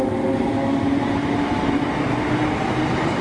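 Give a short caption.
ScotRail Class 320 electric multiple unit pulling away from the platform: a steady whine of several held tones from its traction motors over the rumble of its wheels on the rails.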